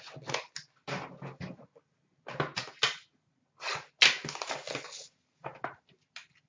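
Cardboard trading-card box and its wrapping being handled and opened by hand, heard as clusters of short rustles, scrapes and crinkles with brief pauses between them.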